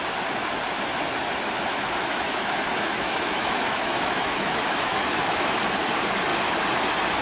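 Shallow mountain river rushing over rocks in rapids: a steady, even wash of water.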